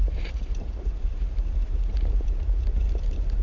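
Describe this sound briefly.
Bicycle rolling along a paved path: a steady low wind rumble on the microphone, with tyre noise and scattered small clicks and rattles from the bike.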